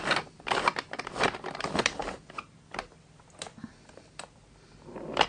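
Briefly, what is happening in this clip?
Wooden toy train engine being handled and moved on wooden track by hand.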